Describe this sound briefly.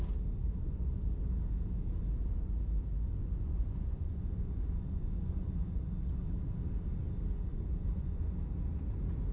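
Airbus A319 cabin noise at a window seat over the wing: a steady rumble of jet engines and airflow on final approach, with a faint hum.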